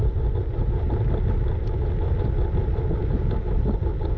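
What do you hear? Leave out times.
Wind buffeting and rolling noise from a moving scooter ride, heavy rumble on the action-camera microphone with a steady faint hum over it.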